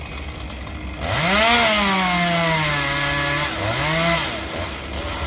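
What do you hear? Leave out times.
Chainsaw cutting a tree trunk.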